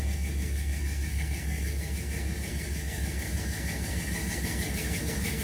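A 6.0-litre LS V8 in a 1971 Nova idling steadily, with a deep, choppy exhaust rumble.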